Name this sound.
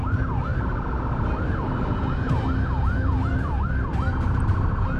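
police siren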